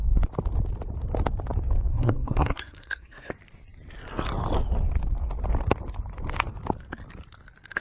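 Hands cupping and rubbing over the silicone ears of a 3Dio binaural microphone: deep muffled rumbling swells with scratchy rustling and small taps. It fades out about three seconds in and swells up again about a second later.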